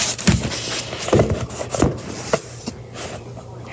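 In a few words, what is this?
handling noise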